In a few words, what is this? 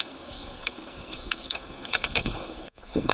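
digging tool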